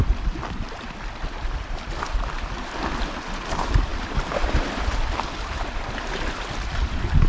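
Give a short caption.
Small waves lapping and splashing against a rocky lakeshore.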